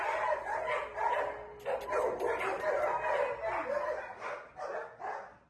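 Dogs barking and yipping in shelter kennels, several calls overlapping densely at first, then thinning to a few separate barks over the last two seconds.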